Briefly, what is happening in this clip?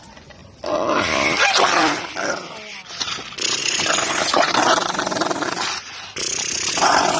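A large pit bull-type dog barking repeatedly, with people's voices mixed in.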